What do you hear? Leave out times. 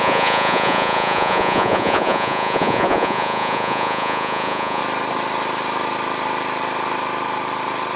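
Small tractor engine running steadily while it pulls a fertilizer applicator through a field.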